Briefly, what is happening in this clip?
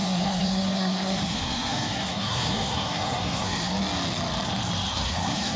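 Several demolition derby cars' engines revving hard, pitch rising and falling again and again, as the cars shove against one another in a pile-up, over a steady wash of noise.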